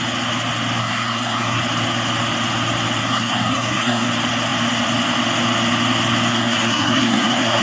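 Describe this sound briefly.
Motor grader's diesel engine running hard.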